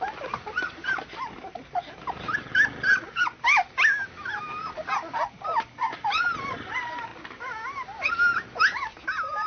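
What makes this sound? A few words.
puppy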